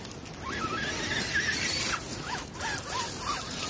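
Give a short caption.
Axial Wraith 2.2 RC rock crawlers driving over dry leaves and rocks, their small electric drivetrains whirring and the tyres crunching through the leaf litter.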